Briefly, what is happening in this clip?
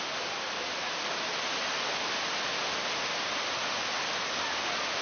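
Fast mountain stream rushing and cascading over rocks: a loud, steady wash of water noise.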